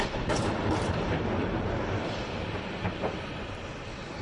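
Burning propane from an overturned tanker truck flaring up in a fireball: a sudden blast, then a heavy rumble with several sharp cracks in the first second and two more about three seconds in, the rumble easing off toward the end.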